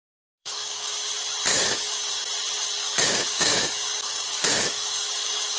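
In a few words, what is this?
drill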